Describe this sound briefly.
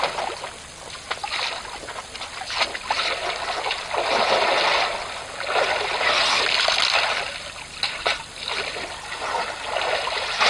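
Water sloshing and splashing in irregular surges as African elephants wade, move about and settle down in a shallow waterhole.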